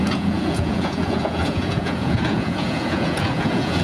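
Hitachi hydraulic excavator's diesel engine running steadily under load as it digs, with scattered sharp knocks and scrapes over it.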